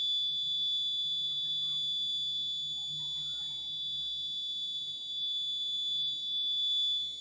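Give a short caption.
Piezo buzzer on an embedded alarm board sounding one steady, high-pitched continuous tone: the gas alarm, set off by smoke held to the gas sensor.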